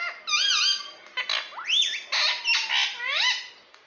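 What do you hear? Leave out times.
Indian ringneck parakeet giving a rapid run of high, squeaky calls, each swooping up and down in pitch, in short bursts with brief pauses.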